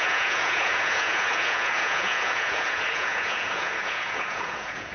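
Lecture-theatre audience applauding, steady and sustained, then dying away over the last second or so.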